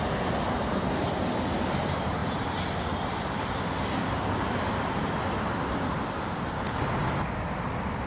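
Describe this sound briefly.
Steady street traffic noise from cars on a town road.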